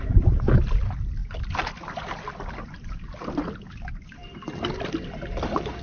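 Water splashing and trickling against a boat's hull at sea, uneven, with a few low thumps about half a second in.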